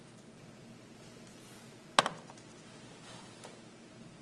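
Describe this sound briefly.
Glass chess pieces clicking against the board as they are picked up and set down.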